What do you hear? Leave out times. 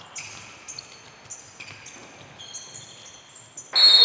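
Sports shoes squeaking on a wooden indoor court: short high squeaks, several overlapping, over a low murmur of the hall.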